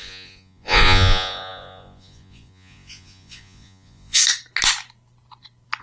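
A man breathes out in a loud sigh close to the microphone about a second in. Near the end comes the tab of a metal drink can: two sharp cracks a split second apart as it is pulled open, then a small click.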